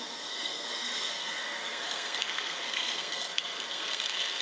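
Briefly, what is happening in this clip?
Steady hiss of a small handheld butane torch flame heating an 8 mm bullet connector so the solder melts and wicks in.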